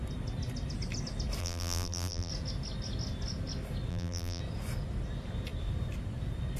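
A steady low rumble, with a small bird's rapid trill of repeated high chirps from about half a second in until about four and a half seconds in.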